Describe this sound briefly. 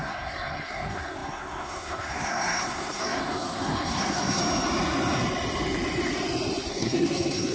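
Turbine engine of a radio-controlled model jet running: a loud rushing roar with a high, steady whine.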